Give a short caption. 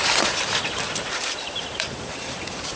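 Hand rummaging through a canvas rucksack.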